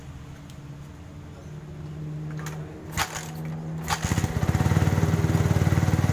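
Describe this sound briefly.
Liquid-cooled Yamaha single-cylinder motorcycle engine being kick-started: a couple of knocks.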